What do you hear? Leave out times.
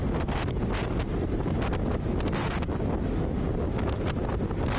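Steady wind rushing over the microphone of a camera riding along on a motorcycle, loud and low, with the motorcycle's road noise underneath.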